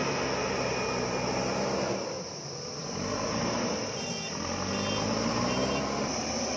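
JCB backhoe loader's diesel engine running under load as its front bucket pushes soil, the engine pitch rising and falling with the throttle, with a brief drop in loudness about two seconds in.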